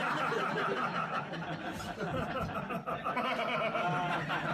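Small audience laughing and chuckling, several voices at once, in response to a joke.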